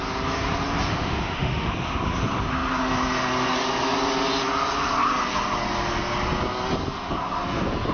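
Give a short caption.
Several Mini Max racing karts' two-stroke engines running in a pack, their overlapping engine notes rising and falling as the karts accelerate out of and lift into corners.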